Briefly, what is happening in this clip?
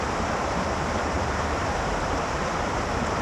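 Shallow river water running over and around rocks, a steady rushing hiss.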